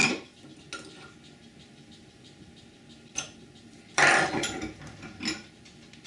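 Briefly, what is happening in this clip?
Scattered light metallic clinks and taps of steel leader wire and a steel nail set being handled in a bench vise while an eye is bent into the wire.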